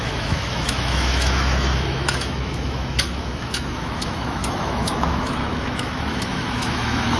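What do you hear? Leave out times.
Road traffic: motor vehicles passing one after another, each swelling and fading over a steady low engine rumble, with scattered light clicks.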